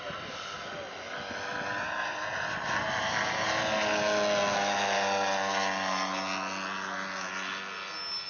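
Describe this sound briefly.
An RC aerobatic Extra's GP 123 model engine and propeller running in flight. The pitch rises and falls with throttle and the plane's passes.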